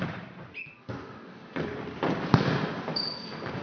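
Volleyball rally in a sports hall: the ball is struck by hands several times in sharp smacks, the loudest about two and a half seconds in, ringing in the hall. Shoes give a few short high squeaks on the court floor.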